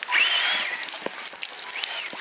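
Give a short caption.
Heavy rain pattering and splashing on wet tiled paving close to the microphone, a dense steady hiss of many small drops.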